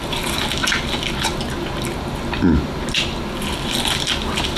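A person biting and chewing food close to the microphone: scattered small wet clicks and smacks, with a short falling hum of the voice about two and a half seconds in.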